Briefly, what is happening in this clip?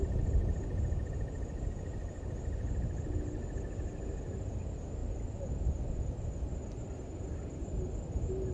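A bird giving short, low hooting calls at irregular intervals over a steady, high-pitched insect trill.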